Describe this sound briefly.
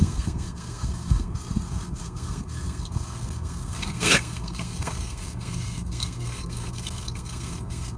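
A thin stream of used engine oil trickling and dripping from the car's oil drain hole into a drain pan full of oil: the last of the oil draining out.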